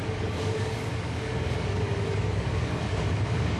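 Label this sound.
bus engine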